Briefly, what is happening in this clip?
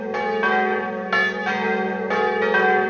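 Church bells pealing, many strokes following one another over a lingering hum, growing louder throughout.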